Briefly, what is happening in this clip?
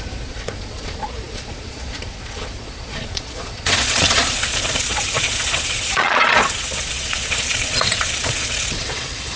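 Bricks being laid in wet, gritty mortar: light clicks and rough scrapes of brick on brick and mortar.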